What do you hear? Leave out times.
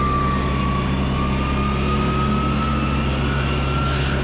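Deere 60G's diesel engine running steadily under load with the Baumalight hydraulic brush mulcher head whining. The whine sags in pitch and recovers as the drum bites into brush, with scattered short cracks of wood being chewed.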